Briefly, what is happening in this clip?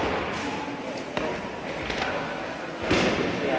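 Three dull thumps of a body against the training mat as a partner, pinned in a wrist lock, is worked on the floor, with low voices murmuring around.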